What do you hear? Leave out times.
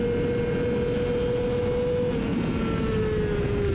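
Honda 600 supersport motorcycle's inline-four engine at race pace, heard onboard under heavy wind rush: it pulls up through the gears with short dips at each upshift, holds high revs down the straight.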